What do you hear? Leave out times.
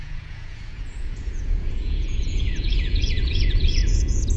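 A flock of royal terns calling.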